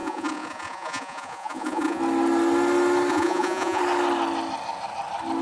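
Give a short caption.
Steam locomotive chime whistle, a recorded sound played by a model steam locomotive's sound system, blowing a chord in several long blasts with short gaps between them.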